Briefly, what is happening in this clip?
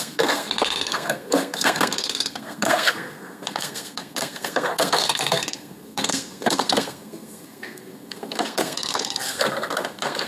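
A toco toucan's bill tapping and clattering against the plastic and metal parts of a coffee machine, in irregular flurries of sharp clicks with short pauses between them.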